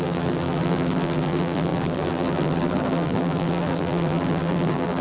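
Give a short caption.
Tow boat's engine pulling a skier up out of the water.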